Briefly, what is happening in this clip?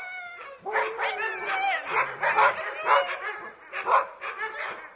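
A dog, or several dogs, yipping, whining and barking in quick, overlapping runs of short high calls, with a few brief pauses.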